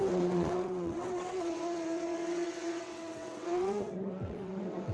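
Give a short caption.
Zastava 750 hill-climb car with a Suzuki GSX-R 1000 inline-four motorcycle engine, revving high as it drives up through bends. The pitch rises under acceleration and drops at gear changes and lifts.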